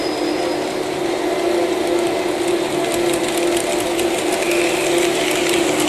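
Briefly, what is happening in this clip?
HO-scale model train, a Tomix EF64 1000 electric locomotive hauling 115-series cars, running on the track: a steady mechanical hum from the motors with a fine rattle of wheels over rail joints and crossings.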